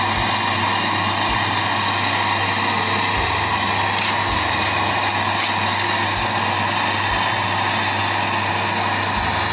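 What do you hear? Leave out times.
Handheld gas torch burning steadily with a constant hiss while a copper pipe joint is brazed.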